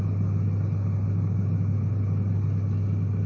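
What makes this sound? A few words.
electric kettle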